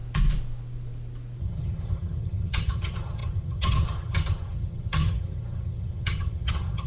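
Computer keyboard being typed on: scattered, irregular keystrokes, a few single taps and short pairs, with pauses between them.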